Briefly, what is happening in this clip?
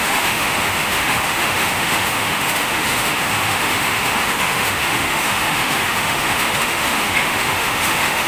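Steady rain falling, an even unbroken hiss that keeps the same strength throughout.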